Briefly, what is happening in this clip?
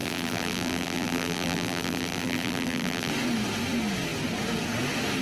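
Many motorcycle engines revving together, their overlapping notes rising and falling over and over without a break: bikers giving a revving farewell salute.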